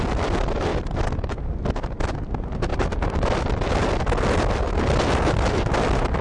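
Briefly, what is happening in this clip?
Heavy wind buffeting the microphone of a camera on a moving vehicle at road speed, over steady road and vehicle noise.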